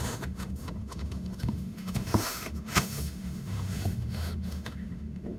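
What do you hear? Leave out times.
Cardboard packing and paper instruction sheets being handled in a box: rustling and scraping, with a few sharp crackles.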